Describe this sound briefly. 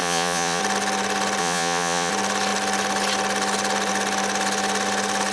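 Film projector running steadily: an even mechanical whirr with a constant hum and a higher whine, unchanging throughout.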